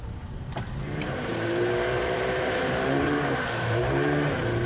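Inflatable dinghy's outboard motor running at speed, its pitch wavering and dipping and rising a couple of times near the end, over the rush of wind and water.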